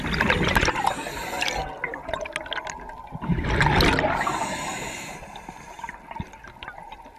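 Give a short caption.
Diver breathing underwater.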